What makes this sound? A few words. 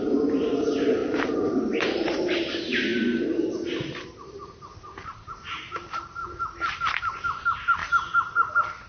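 howler monkey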